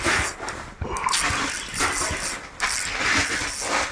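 Ice-fishing spinning reel being cranked fast in three bursts with short pauses, its gears whirring as a hooked big walleye is reeled up through the ice hole.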